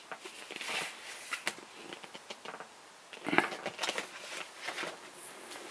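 Cardboard LP sleeve and paper being handled: soft rustling and light taps, with a cluster of sharper taps about three and a half seconds in as the sleeve is set down.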